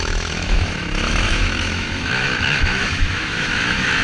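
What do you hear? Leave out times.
Dirt bike engine ridden along a bumpy trail, revving up and down with the throttle.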